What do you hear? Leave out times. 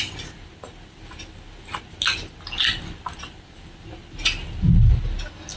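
A person chewing a mouthful of chicken shawarma: soft, irregular wet mouth clicks and smacks.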